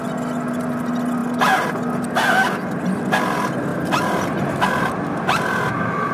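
Spanner clinking on the steel fuel-line nuts of a diesel injection pump: a series of short, sharp metallic clinks, roughly one a second, over a steady low hum.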